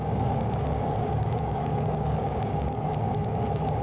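Stick welding arc of a 3/32-inch E7018 electrode running a fill pass on steel pipe: a steady crackle with many fine pops.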